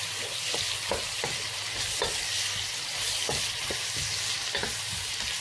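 Sliced onions sizzling in hot mustard oil in a wok while a wooden spatula stirs them, with a steady hiss and a few sharp clicks scattered through.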